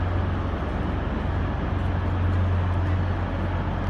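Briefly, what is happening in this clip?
Steady railway station concourse ambience: a constant low hum beneath an even din of the crowd moving about, with faint ticks of footsteps and suitcase wheels.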